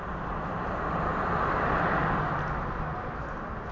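A road vehicle passing by: its noise rises to a peak about halfway through and then fades away.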